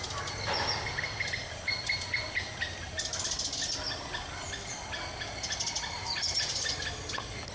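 Flycatcher nestlings begging in the nest: two bursts of rapid, high-pitched chirps, one around the middle and one near the end, with a run of short, lower notes before them.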